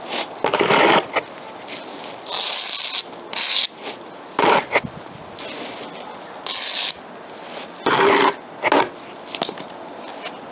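Plastic bag crinkling and rubbing in short, irregular bursts as hands press and work it over a fresh cement patch on a concrete step. The bursts stop about nine and a half seconds in.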